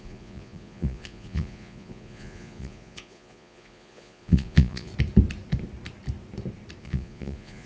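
Hydraulic hand cable crimper with number 6 dies being worked on a copper butt splice on 6-gauge wire: irregular clicks and knocks of metal parts and the handle, sparse at first and coming in a quick cluster of low thumps about halfway through as the crimp is made.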